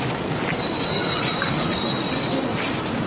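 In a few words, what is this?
insect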